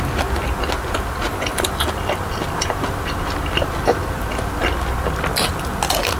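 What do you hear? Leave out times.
Close-miked chewing of crispy lechon belly roll: the roast pork skin crackles and crunches with each bite.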